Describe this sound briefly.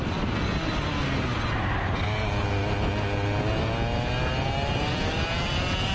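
ROK GP 125cc two-stroke TaG kart engine at racing speed. The revs drop off and climb again several times, falling for the corners and rising back up out of them.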